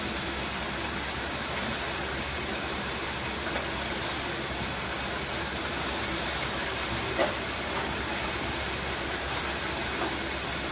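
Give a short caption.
Low-level palletizer and its powered roller conveyors running: a steady machine hiss and rumble.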